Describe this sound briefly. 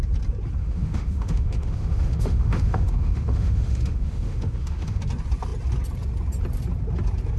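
Inside a vehicle's cabin while it is driven slowly over a dirt forest track: a steady low engine and road rumble, with scattered small clicks and knocks.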